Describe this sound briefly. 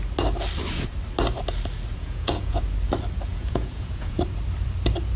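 Soldering iron melting solder along the seam around a stained-glass lampshade's brass vent cap: faint scattered ticks and crackles.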